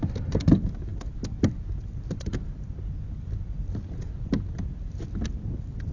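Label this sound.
kayak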